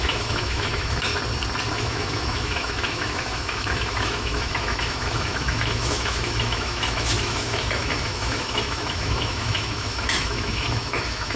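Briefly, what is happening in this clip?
Spareribs and potatoes simmering in gravy in a nonstick pan, bubbling steadily as the gravy reduces and thickens, over a low steady hum.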